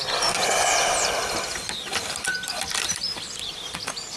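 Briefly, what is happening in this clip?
Small birds singing.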